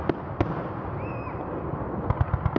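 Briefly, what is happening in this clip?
Fireworks display: aerial shells bursting in a dense barrage of bangs over constant crackling.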